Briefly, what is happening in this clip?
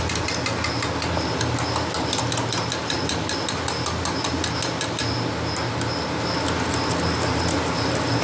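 Wire whisk clicking against the side of a ceramic bowl while beating gram-flour batter with water to break up lumps.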